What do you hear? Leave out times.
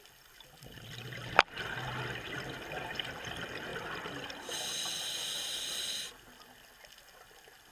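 Scuba diver breathing underwater through a regulator: short hissing inhalations and longer bubbling, gurgling exhalations, a few breaths in all.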